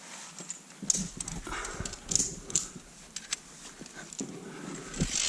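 Via ferrata climbing noises: irregular sharp clicks and knocks of lanyard carabiners and boots against iron rungs and rock, mixed with scraping and rustling. The loudest knocks come near the end.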